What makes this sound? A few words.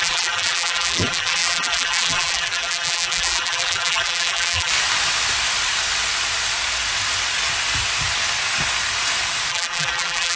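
frying pan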